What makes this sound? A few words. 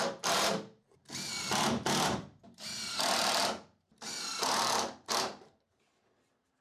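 power drill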